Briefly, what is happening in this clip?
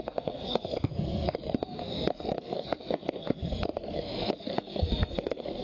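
Aerial fireworks display going off in a rapid, continuous barrage of bangs and crackles, with repeated high falling whistles through most of it.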